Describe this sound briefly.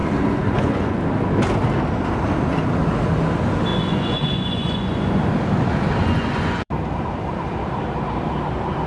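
A siren holding a steady tone.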